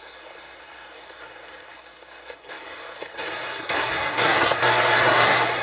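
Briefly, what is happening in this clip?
FM radio static from an NAD 712 stereo receiver tuned with no antenna, a scratchy hiss played through its speakers.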